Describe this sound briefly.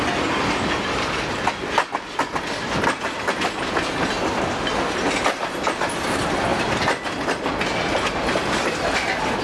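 Freight train rolling past at close range.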